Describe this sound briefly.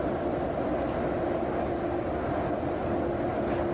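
Interior running noise of a Soviet-type 81-717/714 metro train: rumble with the traction motors' whine.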